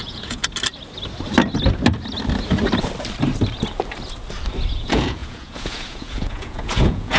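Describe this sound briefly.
A car door being opened and shut, a string of sharp clunks and knocks.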